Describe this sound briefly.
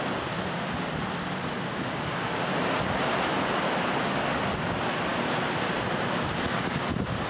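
Rough sea rushing and breaking alongside a container ship under way against heavy swell, with wind buffeting the microphone.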